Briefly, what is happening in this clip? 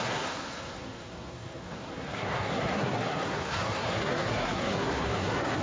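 Sea waves breaking on rocks.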